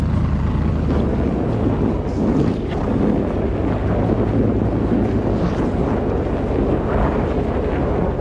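Pickup truck rolling slowly over packed snow: the tyre crunching over snow under a steady low engine hum, with wind buffeting the microphone beside the wheel.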